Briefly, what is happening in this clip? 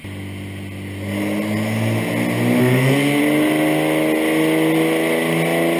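Diesel pickup truck making a dyno pull on a chassis dynamometer.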